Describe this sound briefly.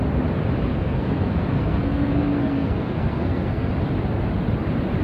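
Steady rush of ocean surf breaking on a beach, mixed with wind buffeting the microphone.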